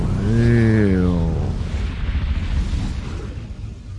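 A dragon's roar from a TV soundtrack: one long pitched call that rises and then falls away about one and a half seconds in, over the low rumble of a fire blast that slowly fades.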